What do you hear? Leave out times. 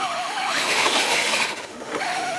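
Electric motors and geared drivetrains of RC scale crawler trucks whining, the pitch rising and falling as the throttle is worked over rock, with stretches of rougher scraping noise mixed in.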